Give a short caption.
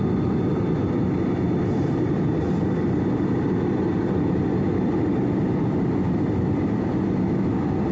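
Steady, deep cabin drone of an Airbus A321-211 in flight: its CFM56-5B engines and the airflow past the fuselage, heard from inside the cabin, even and unchanging, with a faint high whine above it.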